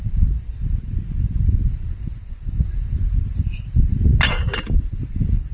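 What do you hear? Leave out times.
Wind buffeting the microphone, an unsteady low rumble throughout, with a few faint metallic clinks.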